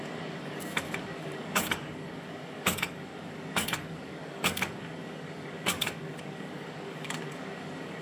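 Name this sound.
hammer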